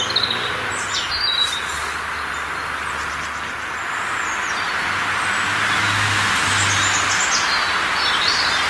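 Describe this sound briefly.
Small birds chirping in short scattered phrases over a steady rushing background noise that swells and eases.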